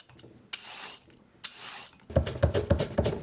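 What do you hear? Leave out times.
Kitchen prep sounds: clinks and knocks of lettuce being handled in stainless steel bowls, and the scrape of a vegetable peeler taking the skin off an apple.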